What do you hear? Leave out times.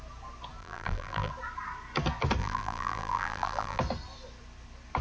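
About ten short, sharp clicks and taps at irregular intervals.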